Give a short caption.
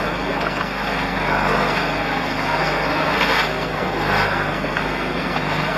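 Steady rush of wind on the microphone and water washing along the hulls of a small trimaran sailing through choppy waves.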